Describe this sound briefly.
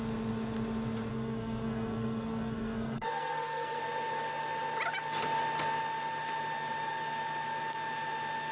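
TIG welding set running while stainless steel is TIG welded.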